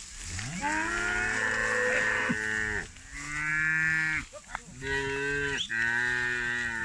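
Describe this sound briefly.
A herd of Tuli cattle mooing: many long calls one after another, often overlapping and several rising in pitch.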